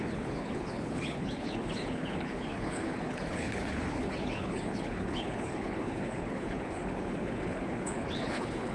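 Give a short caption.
Small wild birds chirping: scattered short, high call notes throughout, over a steady low background hiss.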